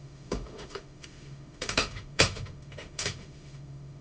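A handful of light, irregular clicks and taps from trading cards in hard plastic holders being handled and set down on a table, over a steady low hum.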